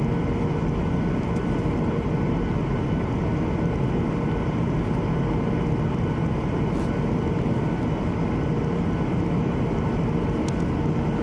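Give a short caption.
Cabin noise of a Boeing 737-800 on approach, heard from a window seat over the wing: its CFM56-7B turbofans and the airflow make a steady roar, with a steady droning tone running through it.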